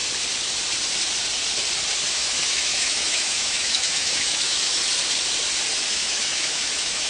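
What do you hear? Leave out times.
Steady rushing hiss of water from a rocky forest stream running in small cascades below a waterfall.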